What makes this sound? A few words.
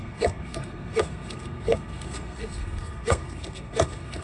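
brake bleeder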